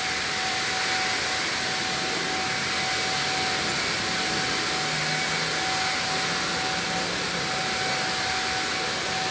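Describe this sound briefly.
Steady background hiss with a constant, unchanging mid-pitched hum, like a machine running steadily; no sound from the spider itself.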